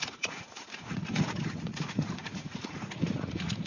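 Hoofbeats of horses trotting over snowy, icy, muddy ground: a few sharp clicks in the first half second, then softer, uneven thuds.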